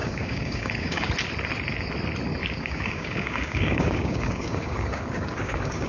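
Bicycle tyres rolling over a gravel path: a steady crunching hiss with small stones clicking, and a louder low rumble about three and a half seconds in.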